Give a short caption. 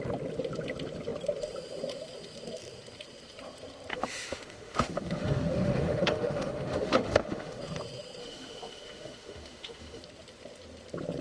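Scuba diver's exhaled bubbles from the regulator, heard underwater.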